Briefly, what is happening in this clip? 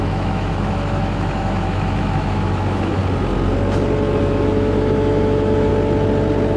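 An engine running steadily at an even idle, with a low hum and a few steady tones.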